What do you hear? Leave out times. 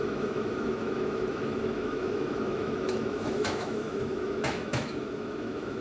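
A commercial wok station running steadily: the gas wok burner and the overhead extractor hood fan.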